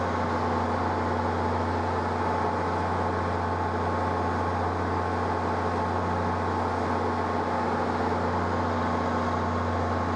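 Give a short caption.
Steady low mechanical drone holding one even pitch, with a constant hum under a haze of noise.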